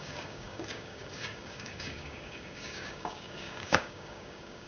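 Paper CD booklet being bent open and its pages turned by hand: faint rustling and soft paper taps, with one sharp click about three and a half seconds in.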